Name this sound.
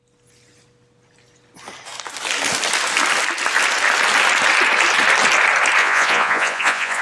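applause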